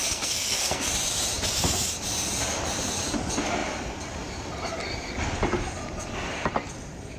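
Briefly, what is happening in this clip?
Steam locomotive on the move: a steady high squeal and hiss over frequent knocks and clicks of wheels on the track.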